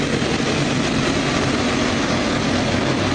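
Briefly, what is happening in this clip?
A pack of dirt-track racing karts with single-cylinder four-stroke clone engines running at speed around the oval. It is a steady, blended engine drone.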